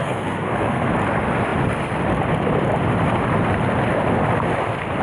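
Sea surf washing and churning over rocks at the shoreline, a steady rushing noise.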